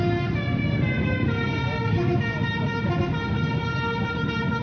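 Multi-tone bus horn (a telolet-style air horn) sounding a held note while shorter notes come and go over it, with road traffic running underneath.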